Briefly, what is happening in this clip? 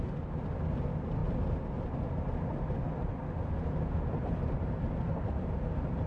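Steady road noise of a car moving at freeway speed, heard from inside the cabin: a constant low drone of tyres and engine with no sudden events.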